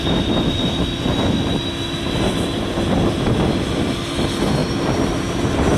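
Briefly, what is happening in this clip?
Dornier 328 turboprop engine starting: a turbine whine climbs slowly and steadily in pitch over a steady hum and a low rumble.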